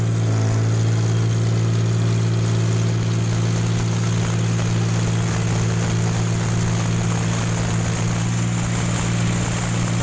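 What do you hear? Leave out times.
Rice combine harvester running steadily, heard from on top of the machine: a loud, constant engine drone that does not change in pitch.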